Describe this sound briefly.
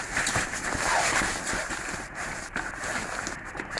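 A puppy tugging and shaking a knotted rope toy on a padded dog bed.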